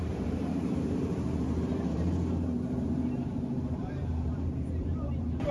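A vehicle engine idling with a steady low hum, with people talking faintly in the background.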